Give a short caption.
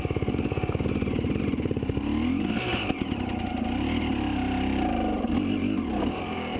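Dirt bike engine running at low speed, its revs rising and falling again and again with the throttle, with clatter and scraping from the rocky ground.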